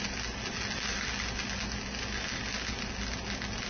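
Grilled cheese sandwich filled with linguine and meat sauce frying in butter in a frying pan on an electric burner: a steady sizzle with fine, constant crackling.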